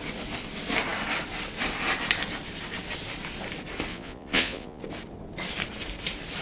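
Rustling and scraping as a plastic-wrapped, taped PVC pipe is turned and handled, with one sharp click a little over halfway through.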